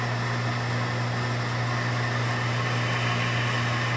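Eppendorf microcentrifuge running a brief spin-down of a sample tube: a steady motor hum with a faint high whine.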